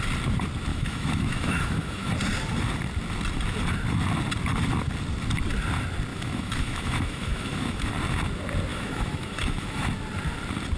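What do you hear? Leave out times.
Skis sliding over packed snow, with wind buffeting the GoPro microphone as an uneven low rumble that swells and fades as the skier glides and slows.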